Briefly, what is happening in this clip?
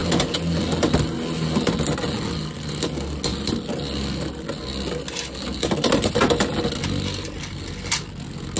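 Two Beyblade X tops spinning in a clear plastic stadium: a steady whirr with irregular sharp clacks as they hit each other and the walls.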